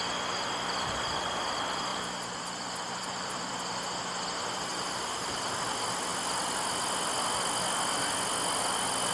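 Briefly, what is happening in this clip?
Parked Santa Fe GE diesel locomotives idling: a steady engine drone with a thin, high steady whine over it.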